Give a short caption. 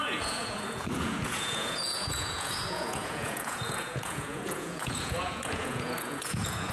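Table tennis ball clicking off bats and table in rallies, with hall reverberation, over a steady murmur of voices in the room.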